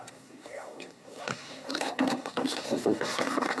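Metal costume-jewelry rings clicking and rubbing against one another and the box as they are handled in a foam-lined jewelry box, a quick run of small clicks starting about one and a half seconds in.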